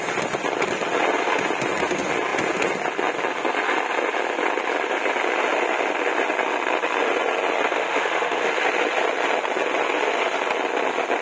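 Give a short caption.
Kerala temple-festival fireworks (vedikettu), a barrage of firecracker bangs so rapid that they run together into one continuous crackle.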